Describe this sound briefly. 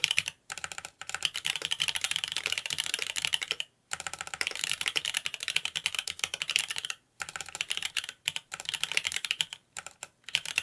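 Continuous typing on a Mont Cervin custom mechanical keyboard with Cherry Wyse Black switches in a carbon fibre plate and Key Kobo keycaps: a dense run of key clacks, broken by a few brief pauses.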